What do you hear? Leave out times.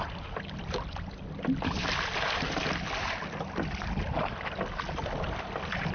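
Choppy sea water splashing and slapping against the hull of a kayak under way, irregular and uneven.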